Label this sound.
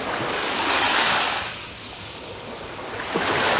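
ocean waves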